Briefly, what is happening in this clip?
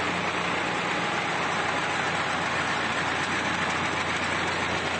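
Tractor engine running steadily, driving a PTO chaff cutter, with the cutter's whirring noise.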